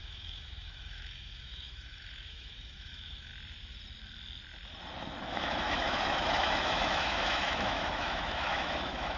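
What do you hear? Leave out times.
Ground spinner firework (chakri) spinning and hissing.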